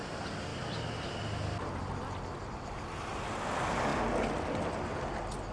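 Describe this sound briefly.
Motor scooter engine running in a village street.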